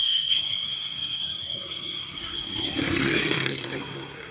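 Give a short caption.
Vehicles passing on a wet road, with tyre hiss.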